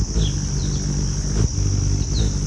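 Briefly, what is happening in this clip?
Ruby-throated hummingbird's wings humming as it hovers: a steady low buzz like a bee. Short high chirps come now and then over it, about ten in all.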